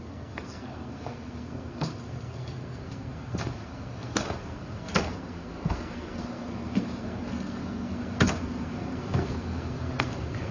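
Footsteps going down a flight of stairs, a knock roughly every second, over a steady low hum.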